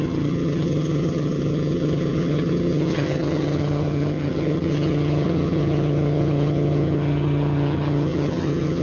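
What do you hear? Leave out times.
Enduro dirt bike engine running steadily under light throttle while riding a rough forest trail, its pitch shifting a little with the throttle.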